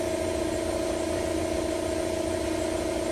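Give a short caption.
Air compressor motor running with a steady hum, its pitch stepping slightly a few times.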